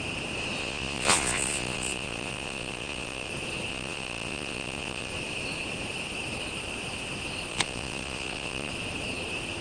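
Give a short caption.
Steady, unbroken chorus of crickets and other insects, a shrill continuous trill.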